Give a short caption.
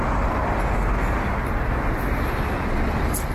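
Street traffic: cars driving by with steady road noise.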